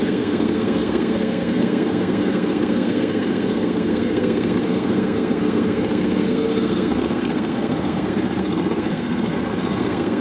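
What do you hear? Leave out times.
Lavamac 11 kg commercial washer-extractor in its final spin: a steady hum from the spinning drum and motor.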